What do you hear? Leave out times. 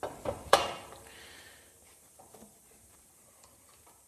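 Aluminium rip fence of a Martin sliding table saw being handled on its rail.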